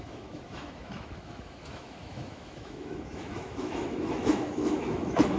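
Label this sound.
train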